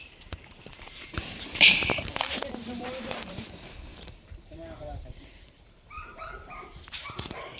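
A dog barks once, sharply, about two seconds in, then gives short high whimpers near six to seven seconds in.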